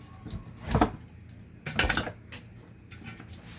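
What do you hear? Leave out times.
UFP A-60 trailer brake actuator's inner unit being slid into its steel sleeve: metal scraping and knocking.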